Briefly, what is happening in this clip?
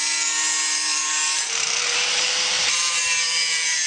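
Electric angle grinder running at full speed, its disc grinding the cutting edge of a steel lawn mower blade to sharpen it: a steady motor whine under a harsh grinding hiss.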